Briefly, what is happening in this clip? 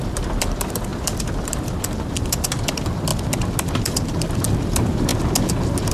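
Soft typing on a low-profile keyboard over a steady hiss of light rain, with scattered sharp crackles of a fire, some of them loud.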